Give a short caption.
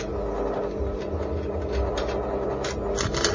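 Stick (arc) welding with a welding rod on a steel go-kart frame.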